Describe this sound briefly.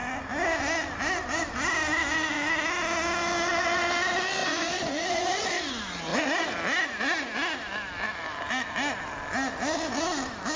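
Small two-stroke engine of an RC monster truck revving up and down in quick throttle blips, its pitch constantly rising and falling, with scattered clicks of gravel under the tyres.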